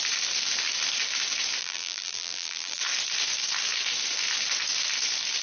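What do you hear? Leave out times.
Heavy rain falling steadily, a dense hiss of countless drops, with rainwater streaming and dripping off the eaves of a traditional Korean tiled roof.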